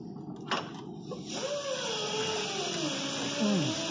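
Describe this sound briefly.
A few light knocks as the replacement alternator is worked down into its place in the engine bay.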